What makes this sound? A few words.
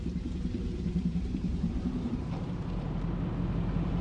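truck engine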